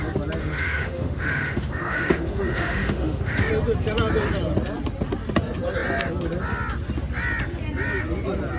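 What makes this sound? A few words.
crow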